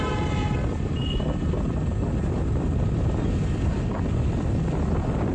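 Steady low rumble of wind and road noise from riding in a moving vehicle through traffic. A vehicle horn sounds and stops about half a second in.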